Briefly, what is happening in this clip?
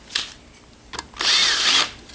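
Cordless drill with a socket spinning out the bolts of an outboard's water pump housing.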